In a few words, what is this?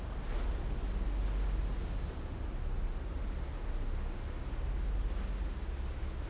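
soundtrack ambience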